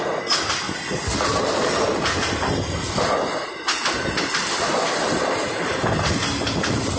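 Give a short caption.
CSX intermodal freight train passing close by, its cars of trailers and double-stack containers rolling over the rails with a continuous rumble and scattered sharp clicks from the wheels.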